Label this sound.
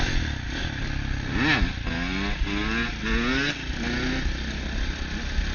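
dirt bike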